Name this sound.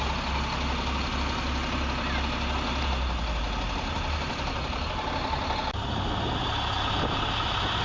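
truck engine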